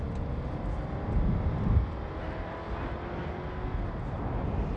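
A moving car's engine and road noise heard from inside the cab, a steady low rumble with a faint whine that slowly rises in pitch. A couple of low thumps come about one and a half seconds in.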